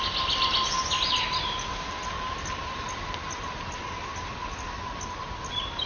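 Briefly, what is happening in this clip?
Tropical rainforest ambience: insects droning in steady, unbroken tones over a constant background hiss.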